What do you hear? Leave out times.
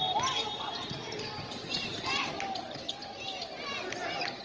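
A basketball being dribbled on a hardwood gym floor, with repeated sharp bounces, and sneakers squeaking in short high chirps as players cut and stop. Voices of players and spectators carry through the hall.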